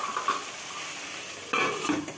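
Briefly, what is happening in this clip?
Metal lid being set on a metal kadhai and settled into place.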